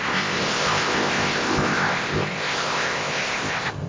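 Off-road vehicle driving through mud and puddles: a steady rush of splashing water and tyre noise over a low engine hum. About four seconds in it drops to a quieter engine hum heard from inside the cabin.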